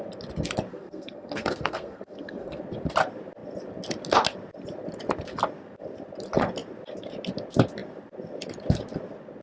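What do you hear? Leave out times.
Small plastic building bricks handled and pressed onto studs by hand: irregular sharp clicks and snaps.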